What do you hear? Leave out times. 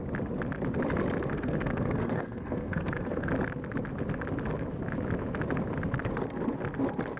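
Trek Elite 8.6 mountain bike ridden over a leaf-covered forest trail, heard from a camera on the bike: tyres rolling on dirt and leaves, constant rattling and knocking of the bike and camera mount, and wind on the microphone.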